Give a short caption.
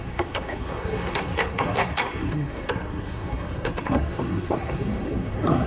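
Scattered clicks and taps of metal parts being handled as the sliding door's latch assembly is lined up and its bolts are fitted by hand.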